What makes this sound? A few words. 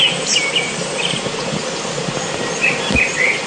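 bird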